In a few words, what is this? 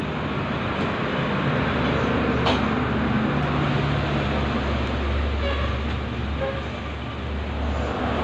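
traffic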